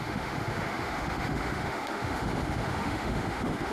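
Strong current pouring out of a lagoon spillway, a steady rushing noise, with wind buffeting the microphone underneath.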